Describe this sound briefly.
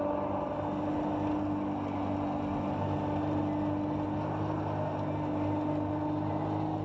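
Zamboni ice resurfacer's engine running steadily as the machine drives on the ice, heard from on board as a loud, even drone with a steady hum.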